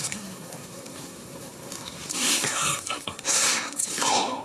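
Close-miked wet squishing and small clicks of eating soy sauce marinated raw crab (ganjang gejang) with rice. The sounds are soft at first and grow into louder wet, squelchy swells with a sharp click about halfway in.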